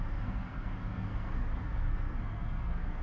people demonstrating and calling ”gotof je” to the mayor and city government, a lot of pyrotechnics were used at the time